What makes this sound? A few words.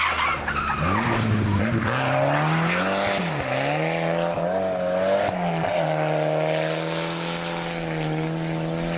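rally car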